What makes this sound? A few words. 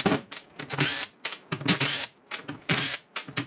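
impact driver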